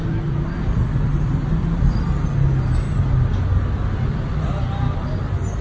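Road traffic: a steady low rumble of vehicle engines running on the street.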